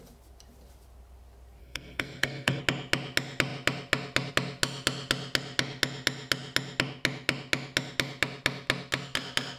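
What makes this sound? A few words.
hammer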